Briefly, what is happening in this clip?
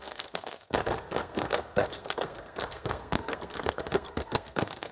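A step team stepping: rapid, rhythmic foot stomps, hand claps and body slaps struck in unison.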